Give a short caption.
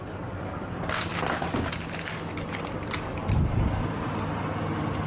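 Metal baking tray clattering against the oven rack as it is handled and slid into the oven: a scattered series of sharp clanks and clicks.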